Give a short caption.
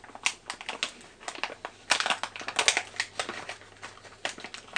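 Irregular crinkling and clicking handling noise: a dense run of small clicks and rustles.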